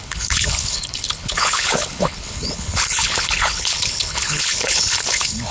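Irregular wet splashing, slapping and squelching in shallow muddy water as hands grope through the mud and rubber boots shift in it.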